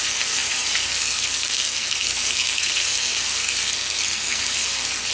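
Bone-in steak searing in hot browned butter in a skillet, a steady sizzle.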